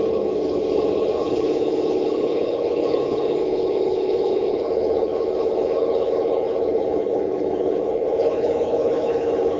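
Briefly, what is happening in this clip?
A 6.2 L LS3 V8 with a hot cam in a Humvee, heard from inside the cab.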